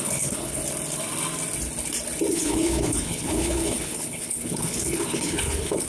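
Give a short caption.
Cotton quilt patches being handled and slid across a table.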